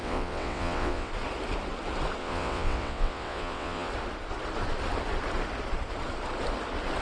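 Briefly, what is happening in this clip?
Small wind-driven waves breaking and washing up onto a pebble shore, the surf swelling and falling with each wave. Under it runs a steady low rumble of wind on the microphone.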